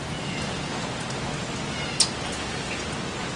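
Low steady background hiss, with a single brief click about two seconds in.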